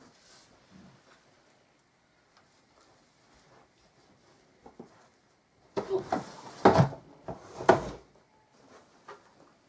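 Scuffing and rustling movement noise with two sharp knocks about six and a half and seven and a half seconds in, after a mostly quiet start.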